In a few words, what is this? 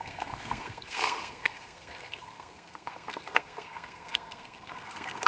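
splashing water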